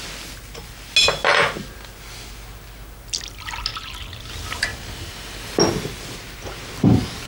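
Liquid poured from a glass jug into a bowl, with crockery and glass clinking and knocking on a table; the loudest clinks come about a second in, and several more knocks follow in the last few seconds.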